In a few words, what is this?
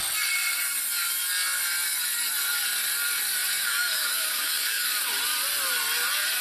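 circular saw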